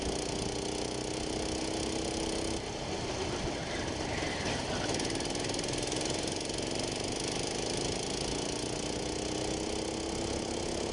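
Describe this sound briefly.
Go-kart engine at high revs heard from on board.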